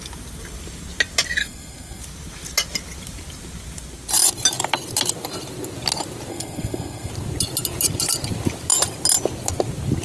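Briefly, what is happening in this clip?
Cutlery clinking against plates, metal pots and glasses during a meal.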